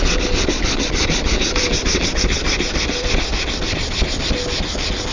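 Sandpaper rubbed by hand over a plastic wheel trim in quick, even back-and-forth strokes. It is flatting filler and blending scratches in the tight corners between the spokes, where a power sander can't reach.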